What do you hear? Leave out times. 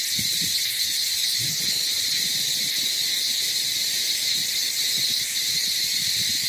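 Steady, high-pitched drone of a daytime insect chorus, unbroken throughout.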